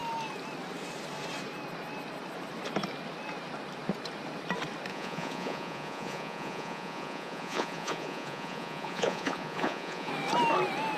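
Shallow creek water running over gravel, with scattered short splashes and knocks as hands reach into the water and work the streambed.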